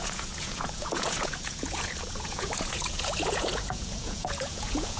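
Irregular splashing and trickling river water as a hooked smallmouth bass is brought in and landed, with a sharp click about four and a half seconds in.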